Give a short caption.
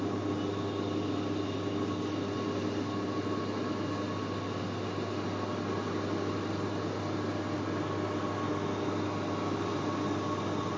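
AquaCannon aeration system running: a steady machine drone with a strong low hum and several constant whining tones above it.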